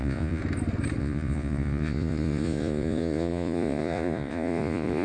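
Asian Beast 250 dirt bike's engine running with a fast, even exhaust beat as the bike slows to a stop, then revving up briefly a little past halfway and settling back toward idle.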